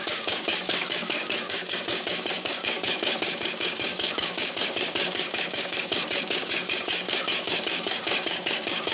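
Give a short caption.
1901 Triumph prototype motorcycle engine running as it is ridden, each firing a sharp pop.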